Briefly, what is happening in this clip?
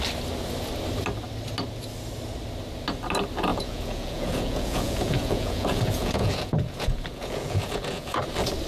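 Scattered small metal clicks and light knocks of stainless-steel boat bow-light fittings being handled and screwed down by hand on the bow plate, over a steady low hum.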